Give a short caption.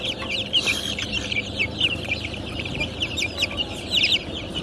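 A flock of five-week-old chicks peeping and cheeping continuously, many high calls overlapping.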